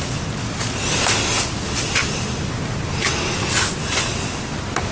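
Handling noise from a handheld camera moving around inside a car: a steady low rumble with four light, sharp clicks and some faint rustling.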